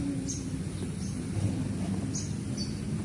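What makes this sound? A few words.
bird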